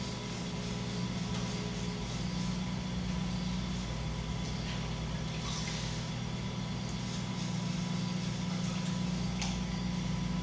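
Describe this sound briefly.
Electric potter's wheel running with a steady low motor hum, with a few faint taps and scrapes of clay work on top.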